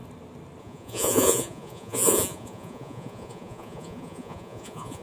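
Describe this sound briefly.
A person slurping spaghetti bolognese, several short slurps as noodle strands are sucked in, with quieter chewing between them.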